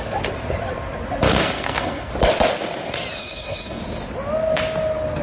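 Fireworks going off overhead: a string of sharp bangs, the loudest about one and a half seconds in. A high whistle sounds for about a second from around three seconds in, falling slightly in pitch.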